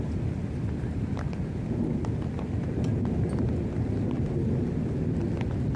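Thunder rumbling low in a thunderstorm, swelling a few seconds after a lightning flash, with rain and scattered sharp raindrop ticks.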